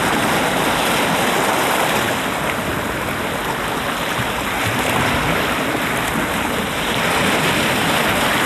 Cape Zmeinyy. Play of the waves.
Мыс Змеиный. Плеск волн.
Arkhangelskaya oblast', Russia